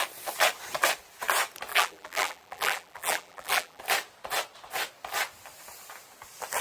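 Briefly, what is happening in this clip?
Shiba Inu digging at a tatami mat.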